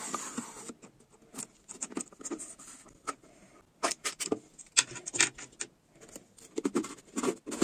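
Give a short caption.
A raw potato being turned through the metal blade of a homemade spiral potato cutter.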